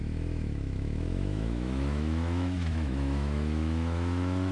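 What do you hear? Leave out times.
BMW R 1250 GS Adventure's 1254 cc boxer-twin engine running through an HP Sport silencer.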